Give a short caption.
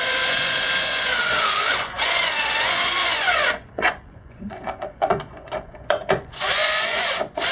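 Cordless drill-driver driving deck screws into the rear of a scooter's metal deck.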